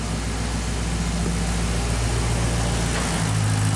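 Maserati Quattroporte's 4.2-litre V8 idling steadily at running temperature, with an engine-flush additive circulating in the oil. It grows a little louder about three seconds in.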